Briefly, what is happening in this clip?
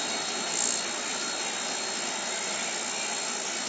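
A San Jui straight knife grinder's abrasive wheel running against a long steel knife blade: a steady, dense grinding hiss.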